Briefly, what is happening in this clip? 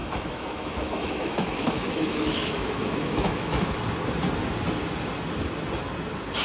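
Minamiaso Railway MT-4000 series diesel railcar pulling into the platform, its wheels clicking on the rail joints and squealing as it brakes to a stop. A few short sharp noises follow.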